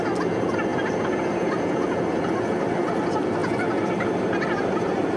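Steady cabin noise of an Airbus A320 in flight: the even rush of its jet engines and airflow heard from inside the passenger cabin, a constant low drone.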